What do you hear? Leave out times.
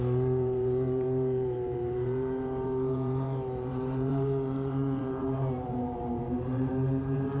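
Dirt-track race car engine running laps on the track.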